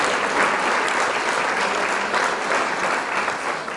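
A crowd applauding, a dense steady clapping that begins to fade out near the end.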